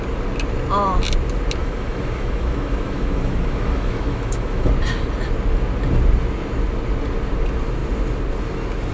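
Road noise inside a moving car: a steady low rumble of engine and tyres while driving along a highway, with a brief faint voice about a second in.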